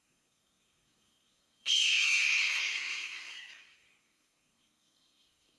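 A single loud eagle scream about two seconds in: a harsh call that slides down in pitch and fades away over about two seconds.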